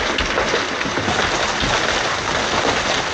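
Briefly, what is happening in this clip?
A group of horses moving slowly through brush and undergrowth: a dense rustle with many small hoof clicks and knocks.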